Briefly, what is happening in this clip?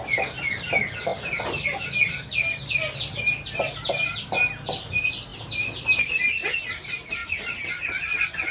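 Many newly hatched chicks peeping in a constant stream of short, high chirps.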